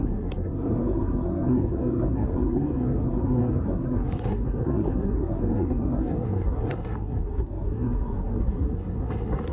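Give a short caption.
Car engine and road noise heard from inside the car while it drives down a winding mountain road: a steady low rumble with an engine hum that rises and fades now and then, and a few short clicks.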